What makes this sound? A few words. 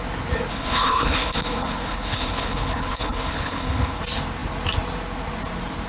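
hand movement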